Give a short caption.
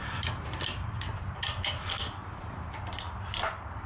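Hand-pumped bottle-jack hydraulic shop press pressing a tapered roller carrier bearing onto a differential carrier: a string of sharp, irregular metallic clicks from the pump handle and press under load.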